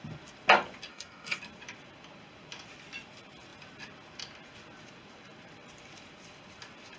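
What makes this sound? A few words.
metal parts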